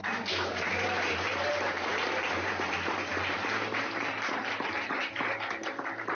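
Audience applauding, starting at once and easing off a little toward the end.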